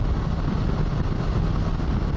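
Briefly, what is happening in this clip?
Kawasaki Versys 650 parallel-twin motorcycle cruising steadily at road speed: a steady engine drone mixed with wind rushing over the microphone.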